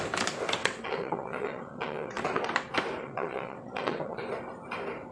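A person drinking avocado juice from a glass mug in long draughts: a run of close-miked swallowing gulps and small wet mouth clicks, quick near the start and then spaced out.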